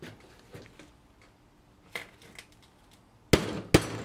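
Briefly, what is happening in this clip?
Ball-peen hammer striking a large socket used as a driver to drive a seal into a forklift power steering cylinder part.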